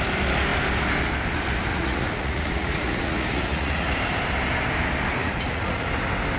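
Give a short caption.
Steady road traffic noise of a busy city street, with cars and other vehicles passing.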